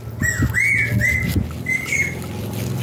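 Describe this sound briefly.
Toothbrush scrubbing a ring in a cut-glass bowl.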